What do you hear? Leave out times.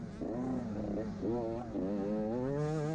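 85cc two-stroke motocross bike engine, heard up close from the rider's helmet, revving up and down over and over as the throttle is opened and shut through the gears.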